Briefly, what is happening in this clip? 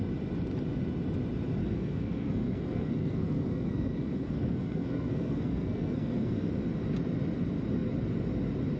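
Steady cabin noise of a Boeing jetliner in flight, heard inside the passenger cabin: the turbofan engines and rushing air make an even low rumble, with faint steady whining tones above it.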